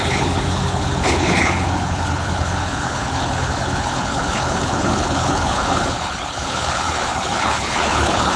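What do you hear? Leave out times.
Small diesel engine of a tracked rice-hauling tractor running under load as the crawler climbs a bank, with a few metallic clanks.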